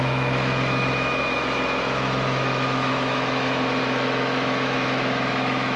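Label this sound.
truck engine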